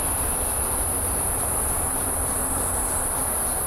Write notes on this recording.
Cicada cry, traffic sound, In the bamboo edge